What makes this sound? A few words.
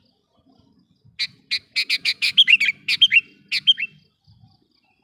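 bulbul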